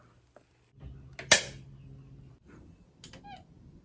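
A single sharp knock about one and a half seconds in, then a few faint clicks and short squeaks of fingertips rubbing on fogged glass.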